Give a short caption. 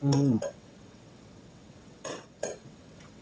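Metal fork and spoon clinking and scraping against a bowl of fried instant noodles, with a few short eating sounds scattered through.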